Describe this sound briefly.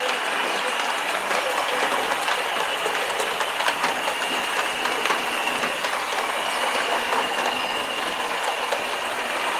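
Model train running along layout track: a steady rolling noise with many irregular clicks as the wheels pass over the rail joints.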